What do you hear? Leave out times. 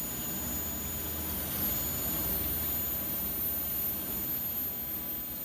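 Induction hardening machine heating and quenching the raceway of a slewing bearing ring: a steady high-pitched whine over continuous machine noise.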